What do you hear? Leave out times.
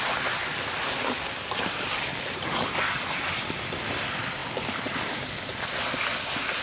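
Mutton sizzling in spiced oil in a metal kadai while a metal spoon stirs it, with repeated scrapes and clicks against the pan.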